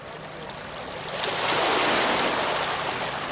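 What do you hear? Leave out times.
Small waves lapping and washing up a shingle beach.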